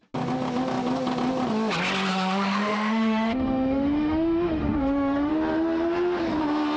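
Honda Civic EK4 drag car's four-cylinder engine at full throttle on a drag-strip launch, starting abruptly under half a second in, held at high revs with the tyres squealing, then pulling hard with its pitch climbing near the end.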